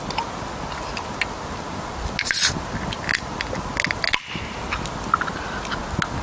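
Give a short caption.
Wood campfire crackling.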